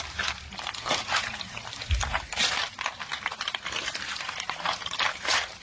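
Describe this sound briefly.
Snail shells rattling and clicking against each other and the metal wok as they are stir-fried, a quick irregular clatter of sharp knocks.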